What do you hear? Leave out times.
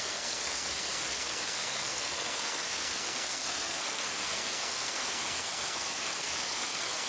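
Heavy, wind-driven tropical downpour: a loud, dense, unbroken hiss of rain pouring onto tiled roofs and the street.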